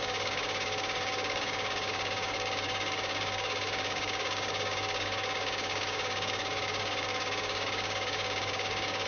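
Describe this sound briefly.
Film projector running steadily: an even mechanical whir with constant humming tones that does not change.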